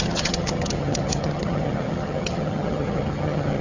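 Clear plastic bag of small washi tape rolls crinkling and clicking as it is handled: a quick run of clicks over the first second and a half, and one more about halfway through. A steady low hum runs underneath.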